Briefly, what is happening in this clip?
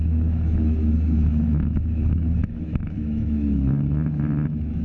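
Jet boat's engine running hard, its pitch rising and falling several times as the throttle is worked through river rapids, with water rushing along the hull.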